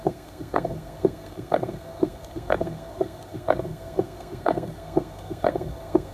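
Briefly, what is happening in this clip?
Recorded heart auscultation sounds of mitral stenosis, played through a tablet speaker.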